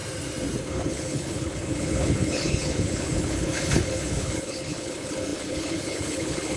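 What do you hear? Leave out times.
Steady hum of running machine-shop machinery.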